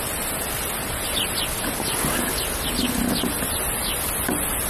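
Small birds giving faint, short falling chirps again and again over a steady high hiss, with one sharp click about four and a half seconds in.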